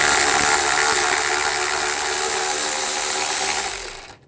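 Cordless electric ratchet spinning a 10 mm socket to back out a bolt, its motor running at a steady whir and then stopping a little before the end.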